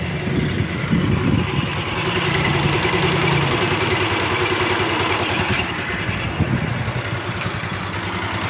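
Honda Vario 150 scooter's single-cylinder engine idling steadily, with the slightly rough sound that the mechanic finds typical of the 2021-on models.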